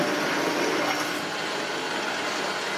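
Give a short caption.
Milling machine drilling a 21/32-inch hole through a mild steel plate.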